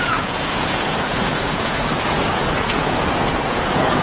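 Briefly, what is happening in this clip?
Heavy rain pouring steadily, a dense, even hiss with no letup.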